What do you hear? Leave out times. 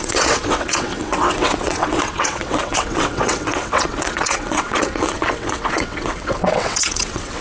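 Close-up eating sounds: a person biting and chewing food, with crunching and many small wet mouth clicks, louder in a few spells.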